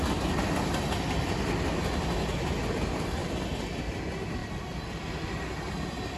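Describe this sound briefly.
Freight train led by several Union Pacific diesel locomotives passing close by.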